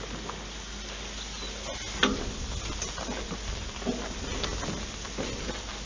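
Fire sizzling and crackling under a whole beef carcass as fat drips into it, with a few sharp knocks scattered through, the loudest a little over one and a half seconds in.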